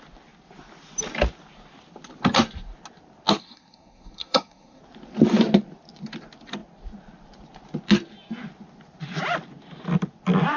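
Renogy 100-watt folding solar panel being folded and packed into its soft carrying case: about five sharp clicks and knocks from the panel's frame and stand, between stretches of softer handling and rustling of the case.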